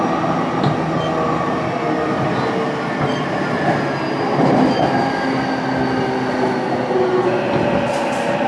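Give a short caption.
Running sound inside a JR East E233-1000 series electric motor car.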